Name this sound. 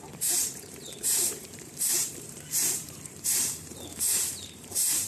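scraping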